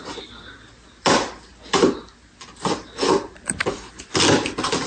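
A cardboard box being opened and handled: a series of sharp rustles and knocks, the loudest about a second in and another near the end.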